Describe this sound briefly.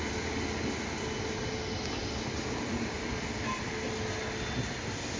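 Indian Railways express train, an electric locomotive hauling LHB coaches, passing close by: a steady rumble and rattle of wheels on the rails.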